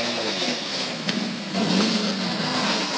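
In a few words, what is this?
car engine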